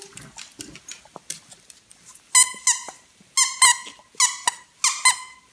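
Squeaker inside a plush dog toy squeezed repeatedly, beginning about two and a half seconds in: short, sharp squeaks in quick pairs, one pair after another at an even pace.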